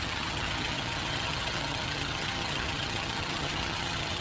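Ford 8N tractor's four-cylinder flathead engine idling steadily, running again on its new coil, points and condenser.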